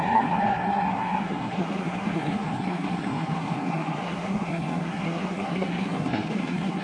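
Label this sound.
car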